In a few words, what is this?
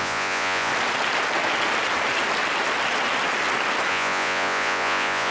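applause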